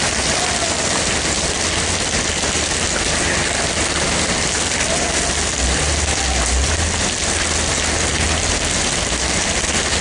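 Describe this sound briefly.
Heavy rain falling steadily on wet pavement and a flooded street, a continuous even hiss of drops.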